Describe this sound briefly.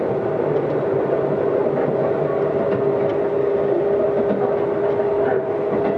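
Running noise heard inside a Keisei AE100 series limited-express car on the move: steady wheel-on-rail noise with a constant hum at two pitches. The car's air conditioning fan runs weakly beneath it.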